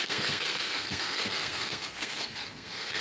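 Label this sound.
plastic bag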